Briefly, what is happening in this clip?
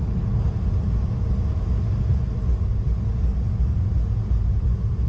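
Airbus A220-300 airliner's Pratt & Whitney PW1500G geared turbofan engines at takeoff power, heard from inside the cabin during the takeoff roll.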